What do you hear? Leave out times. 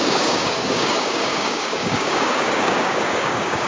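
Sea waves washing on a beach, mixed with wind buffeting the microphone.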